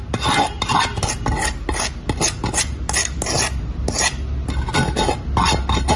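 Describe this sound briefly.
A spoon scraping and clinking against a stainless steel bowl in quick, irregular strokes as oily chilli masala is spooned over pieces of fish pickle.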